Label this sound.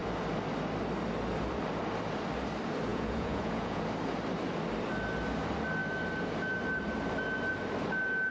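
wheel loader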